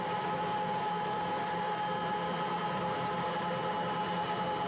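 Rotexmaster YGKJ560 vertical pellet mill running and making wood pellets: a loud, steady machine drone with a constant whine.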